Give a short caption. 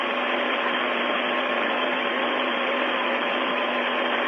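Steady static hiss from the Soyuz capsule's open air-to-ground radio channel, cut off above the voice band, with a few faint steady hum tones.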